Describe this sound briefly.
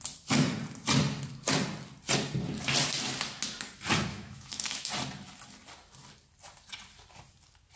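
Slime being pressed and kneaded by hand, giving a dense run of irregular wet clicks, pops and squelches as fingers push into it and air pockets burst.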